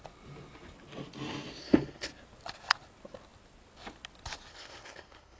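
Handling noise: a few light clicks and knocks in a quiet room, the loudest about two seconds in and a sharp tick about a second later.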